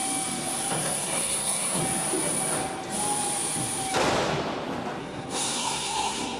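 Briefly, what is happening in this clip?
A workshop power tool whining at a steady pitch.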